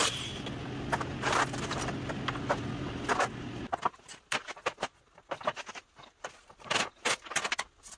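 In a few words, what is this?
angle grinder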